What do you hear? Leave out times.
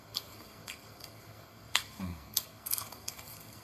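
Close-up mouth sounds of people eating chicken wings: scattered wet smacks and clicks of chewing, sucking meat off the bone and licking fingers.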